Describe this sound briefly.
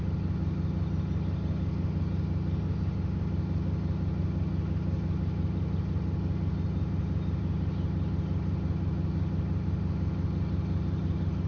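A bus's engine idling steadily with a low hum while it stands waiting.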